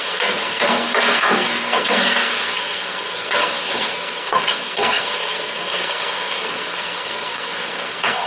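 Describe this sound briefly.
Vegetables sizzling steadily in a hot stainless steel skillet.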